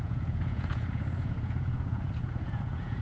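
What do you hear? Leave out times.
A steady low engine drone, with a few sharp clicks over it.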